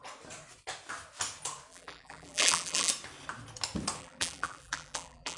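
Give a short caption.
Farrier's metal hand tools working a horse's hoof: a steady run of sharp clicks and short scrapes.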